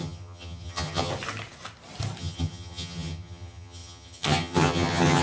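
A taped cardboard box being opened by hand: faint scraping and rustling of cardboard, then a louder ripping of packing tape and cardboard about four seconds in, lasting about a second.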